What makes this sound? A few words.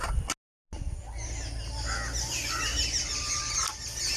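handling noise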